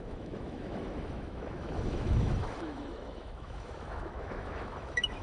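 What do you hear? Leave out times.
Wind buffeting the microphone over the wash of the sea.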